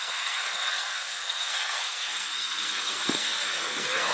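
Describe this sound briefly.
Jet drag cars' jet engines running at the starting line.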